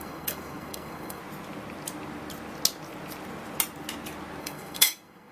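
Hard plastic clicks and taps as a Gillette Fusion ProGlide razor is lifted and handled in its clear plastic holder: about seven sharp, separate clicks, the loudest about five seconds in, over a steady low hum.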